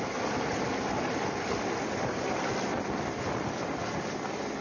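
Helicopter hovering and lifting away with a loaded fertiliser spreader slung beneath it: loud, steady rotor and turbine noise, with rotor wash buffeting the microphone.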